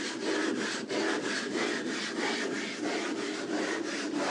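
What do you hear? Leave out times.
Glass mirror blank ground by hand against a grinding tool with abrasive grit between them: rhythmic back-and-forth scraping strokes, the rough grinding that hollows out the curve of a telescope mirror.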